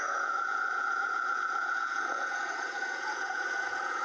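Peugeot car engine idling steadily, with a steady high-pitched whine running over it.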